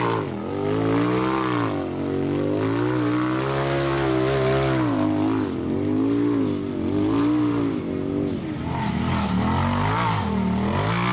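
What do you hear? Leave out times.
Off-road vehicle engine revving up and down over and over.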